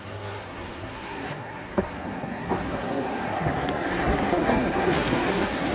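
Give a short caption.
Hankai Tramway Mo501-type tram no. 504 pulling away from a stop.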